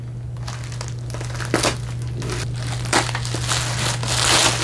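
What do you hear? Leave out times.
Bubble wrap being cut open with a small knife and pulled apart.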